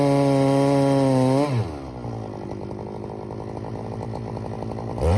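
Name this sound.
chainsaw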